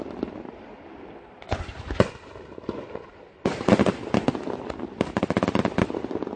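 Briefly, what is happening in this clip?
Daytime aerial fireworks.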